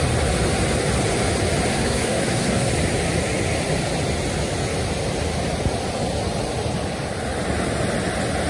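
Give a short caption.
Rushing water of a clear mountain stream tumbling over rocks and small cascades into pools, a steady rush.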